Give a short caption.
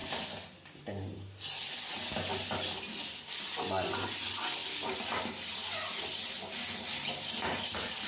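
A scrubber rubbing round the inside of a metal curry pot with cleaning powder.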